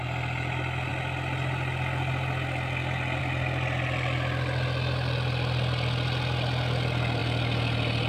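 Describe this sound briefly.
New Holland 4WD tractor's diesel engine running steadily under load while pulling a Shaktimaan rotavator through the soil, with the churning of the rotavator.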